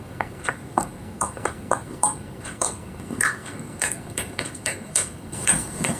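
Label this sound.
clicks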